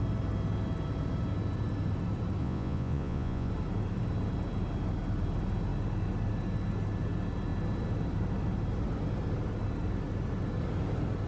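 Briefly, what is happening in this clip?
Tour helicopter in flight, heard from inside the cabin: a loud, steady drone of rotor and engine, with faint whining tones above it.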